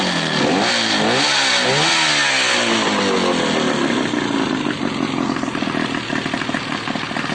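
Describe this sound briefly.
Johnson 55 hp Seahorse two-stroke outboard running with its cowling off, idling steadily.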